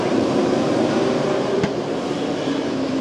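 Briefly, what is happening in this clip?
Several late model stock cars racing in a pack, their V8 engines running hard together, the pitch rising and falling as they go around the track.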